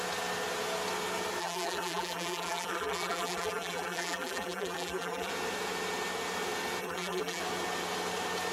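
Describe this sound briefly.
Rice combine harvester running steadily while it cuts standing rice, heard from inside the cab: a constant machine drone from the engine and harvesting mechanism with several steady tones and no change.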